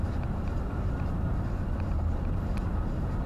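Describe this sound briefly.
Steady low engine and road rumble heard inside a vehicle's cab while driving at motorway speed.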